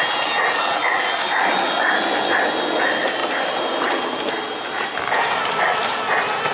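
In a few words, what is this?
model train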